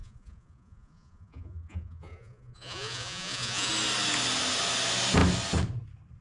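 Cordless drill driving a screw through a hardwood fence paling into a board beneath. The motor whines for about three seconds, its pitch sagging as the screw bites in. A few loud knocks follow near the end.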